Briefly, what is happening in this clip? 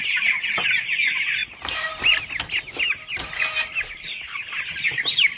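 A crowd of young Ross broiler chicks, a few weeks old, peeping constantly in high, rapid chirps.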